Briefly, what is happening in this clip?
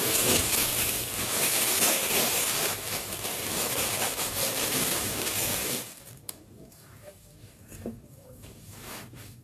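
Dry onion and garlic skins rustling and crackling in stretches as they are handled and pressed into potting soil.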